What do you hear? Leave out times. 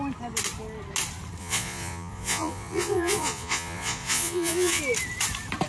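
Sticks whacking dry tumbleweed and brush, a long irregular string of sharp cracks and snaps. Children's voices shout at intervals in between.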